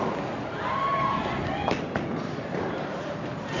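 Bowling alley noise: a ball rolling down the lane and pins clattering, with background chatter.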